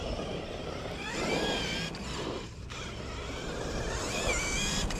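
RC4WD Miller Motorsports Rock Racer, a brushless electric RC rock racer, driving over asphalt: a steady rush of tyre and drivetrain noise, with the motor's whine rising and wavering in pitch twice as the throttle is worked, about one and four seconds in.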